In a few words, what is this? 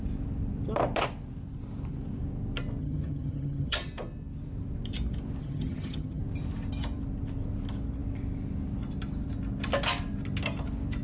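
metal parts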